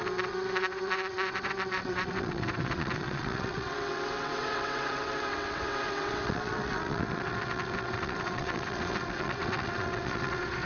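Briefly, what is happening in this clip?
Blade 200 QX quadcopter's four electric motors and propellers whining, heard through the onboard keychain camera's microphone, the pitch rising and falling with the throttle. Gusts of rushing wind noise come and go.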